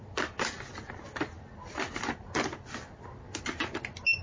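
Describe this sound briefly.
Items being handled on a table: plastic packaging crinkling, with irregular knocks and clicks as things are picked up and set down.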